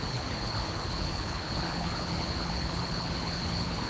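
Cricket singing: a faint, steady, high-pitched trill over quiet background hiss.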